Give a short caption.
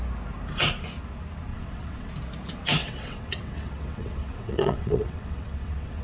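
Kitchen knife cutting peeled potatoes into chunks on a wooden chopping board.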